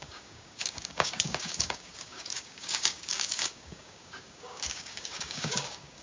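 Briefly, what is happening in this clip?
Crinkling and rustling of a cat wand toy's metallic foil pom-pom and ribbon, in short irregular bursts as a kitten bats and wrestles it.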